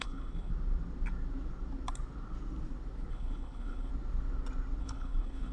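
Computer mouse clicking a handful of times, each click short and sharp and spaced irregularly, over a steady low background hum.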